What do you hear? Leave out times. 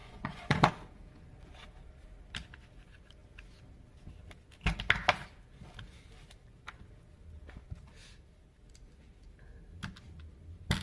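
Scattered plastic clicks and knocks from a chainsaw's recoil starter being reassembled by hand: the rope pulley is pressed into the plastic starter cover and its centre screw is turned with a screwdriver. A few louder knocks stand out among the small clicks.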